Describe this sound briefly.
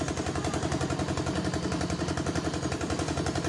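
Engine of a concrete mixer running steadily, with a rapid, even chugging and a constant hum.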